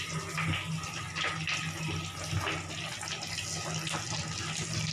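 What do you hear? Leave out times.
Hot oil in a kadhai sizzling and crackling steadily as masala-stuffed brinjal slices fry, with sharper pops here and there.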